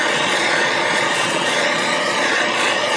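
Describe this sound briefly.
Handheld twin-nozzle gas torch burning with a steady hiss, its flame scorching the surface of a turned wooden vase.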